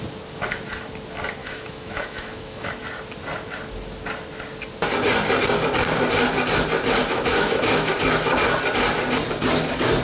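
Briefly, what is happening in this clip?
A knife cuts hot red pepper on a plastic cutting board, giving a few quiet taps.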